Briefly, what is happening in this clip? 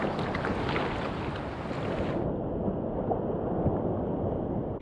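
Ocean water sloshing and splashing around a surfboard and a helmet-mounted GoPro held close to the surface, with wind buffeting the camera's microphone.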